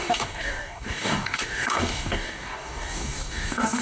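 A few short clicks and rattles from a bicycle being handled and lifted in long grass, amid faint rustling and distant voices.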